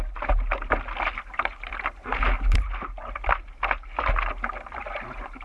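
Sea water lapping and slapping against a surfboard right under a board-mounted camera, in irregular quick splashes over a steady low rumble.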